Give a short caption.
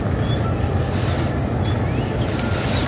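Outdoor field ambience: a steady low rumble with faint, scattered bird chirps and short whistles over it.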